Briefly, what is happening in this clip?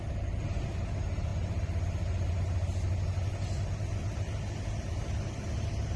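Steady low rumble of a car moving, with a constant hum above it and no sudden events: engine and road noise heard from inside the vehicle.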